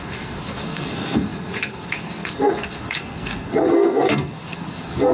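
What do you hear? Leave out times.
Ratchet wrench with a bit socket clicking in short bursts as it drives in a brake disc retaining screw.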